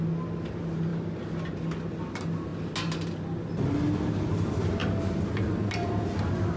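A wire supermarket shopping cart clinking and rattling as it is handled and pushed, with a louder clack about two and a half seconds in, over a steady low hum.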